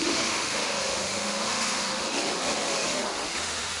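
Quad ATV engine running under throttle, its pitch held steady for about two seconds, then wavering up and down before easing off near the end.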